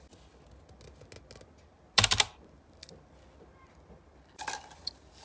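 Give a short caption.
Hands unwrapping a plastic-and-foil toy package.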